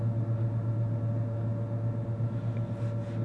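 Steady low electrical hum from the energised toroidal mains transformer of a bench power supply running with no load.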